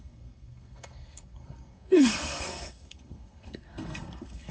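A person's loud, breathy exhale with a falling voice, about two seconds in, much like a sigh. Fainter scattered voice sounds follow near the end.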